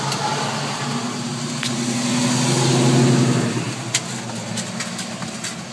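A 1969 Dodge Charger's engine running as the car drives past, a low hum that swells to its loudest about three seconds in and then fades away. Two sharp clicks come early on.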